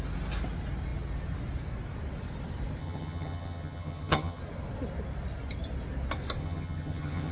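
Steady low rumble of traffic, with one sharp clink of a metal spoon against a plate about halfway through and a few lighter clinks near the end.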